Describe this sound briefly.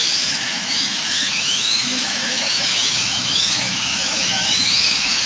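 The electric motors of several 1/8-scale Kyosho Hang-On Racer RC motorcycles are whining, their pitch rising and falling again and again as the bikes speed up and slow down around the track. A steady hiss lies under them.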